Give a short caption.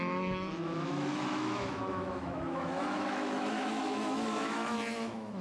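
Citroen Saxo rally car's engine revving hard and dropping back again and again as it accelerates and brakes through a tight course, with tyres squealing in the turns.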